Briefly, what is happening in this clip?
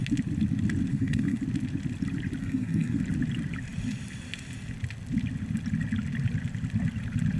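Underwater sound of a scuba dive: a steady low rumble of water on the camera.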